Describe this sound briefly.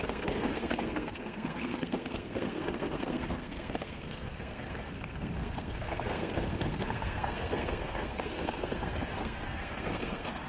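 Mountain bike descending a steep, loose, rocky trail: tyres rolling over dirt and rock with frequent knocks and rattles from the bike, and wind on the microphone throughout.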